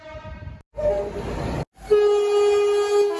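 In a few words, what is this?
train horn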